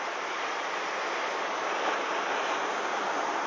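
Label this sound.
ocean surf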